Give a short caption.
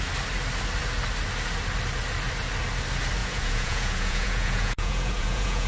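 Car engine running and road noise heard from inside the cabin.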